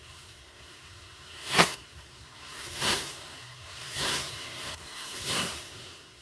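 Bundles of cut leafy grass dropped and tossed onto a pile: four rustling swishes about a second and a quarter apart. The first lands with a thud and is the loudest.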